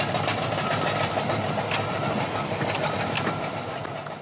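Steady engine and road rumble heard from inside a fire truck's cab on a rough bush track, with occasional sharp knocks and rattles, the strongest about two seconds in and again a little over three seconds in. The sound fades out right at the end.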